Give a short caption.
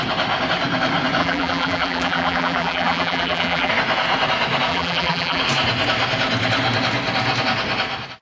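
Model railway trains running on the track.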